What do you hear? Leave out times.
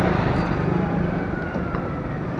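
Road traffic noise with a vehicle engine running steadily, as heard while moving along a busy street.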